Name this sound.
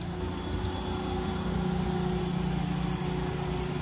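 small engine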